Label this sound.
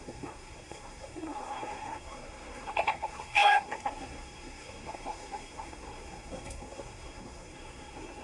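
rooster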